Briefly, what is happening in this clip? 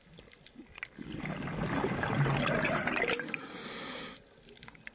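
A scuba diver breathing through a regulator underwater.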